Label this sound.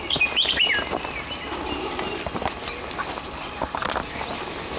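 bird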